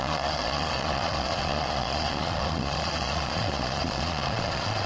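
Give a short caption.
New Holland crawler combine harvester's diesel engine running steadily under load.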